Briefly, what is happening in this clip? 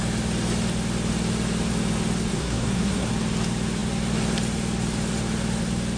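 Fire apparatus diesel engine running steadily under pump load, a low even drone.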